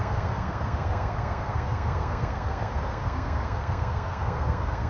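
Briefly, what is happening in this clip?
Crickets chirring in one continuous thin, high-pitched trill over a steady low background rumble.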